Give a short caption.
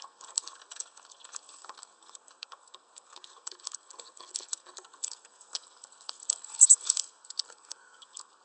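A small songbird bathing in a shallow plastic water dish, flicking and splashing water in irregular pattering spatters.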